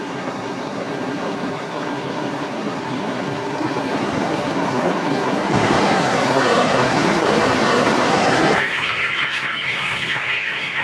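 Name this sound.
stream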